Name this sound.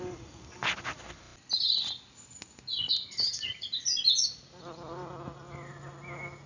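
bumblebee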